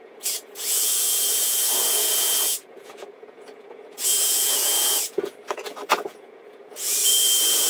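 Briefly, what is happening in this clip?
Cordless impact driver driving screws into pine framing lumber.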